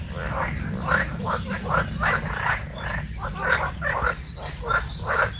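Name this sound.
frog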